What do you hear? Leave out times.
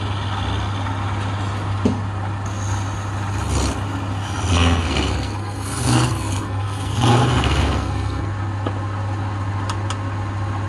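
Wood lathe running with a steady low motor hum while a hand-held chisel scrapes and cuts a spinning wooden blank.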